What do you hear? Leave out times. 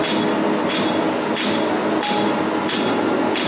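Laser hair-removal handpiece firing pulse after pulse on the underarm.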